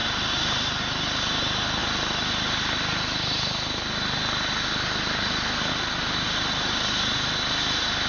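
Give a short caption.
Aircraft turbine engines running steadily, a constant rushing noise with a high whine over it.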